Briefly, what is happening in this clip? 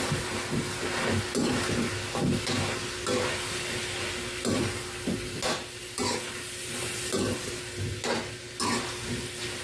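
Metal spoon stirring and scraping chunks of chicken, potato and saba banana around a wok, with irregular clinks against the pan over a low sizzle.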